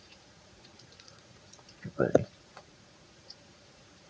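Baby striped skunk chewing at hard food pellets: faint, scattered small clicks and crunches.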